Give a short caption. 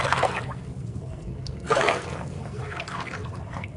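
Gentle water trickling and lapping, like pool water.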